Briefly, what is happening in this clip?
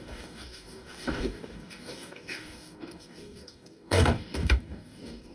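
Hands kneading a yeast dough in a stainless steel bowl: quiet soft handling sounds.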